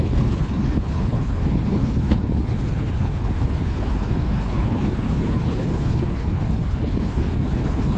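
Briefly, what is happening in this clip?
Steady wind and road rumble of a car driving, strongest low down, with a faint steady tone.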